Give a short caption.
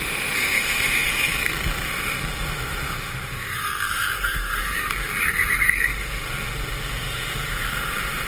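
Go-kart engine running hard, heard from the kart itself.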